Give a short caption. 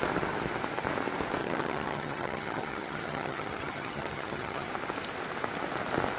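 Heavy rain pouring down in a dense, steady hiss.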